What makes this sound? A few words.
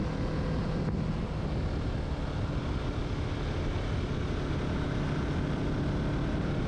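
motorcycle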